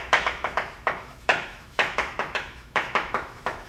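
Chalk tapping on a chalkboard as words are written: an irregular run of short, sharp taps, about four a second.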